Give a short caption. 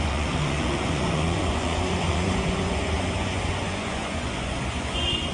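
Steady noise of rain and car traffic on a wet road, with a low rumble underneath.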